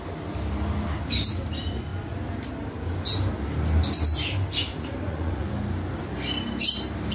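Pet birds squawking: short, harsh calls a second or two apart, several in a row, over a steady low rumble.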